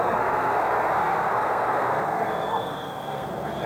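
Football stadium crowd noise, a loud steady roar of many voices that eases off in the last second. A thin, high, steady whistle note sounds from about two and a half seconds in, as the play is blown dead.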